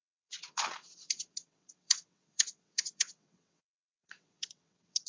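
Computer keys being tapped: an irregular run of about a dozen sharp clicks, starting about half a second in, with a faint low hum beneath them, picked up by a video-call microphone.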